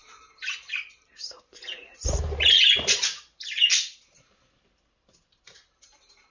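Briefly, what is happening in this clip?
A small flock of pet budgerigars chirping and chattering in short, scattered bursts with quiet gaps between: the contented sounds of happy budgies.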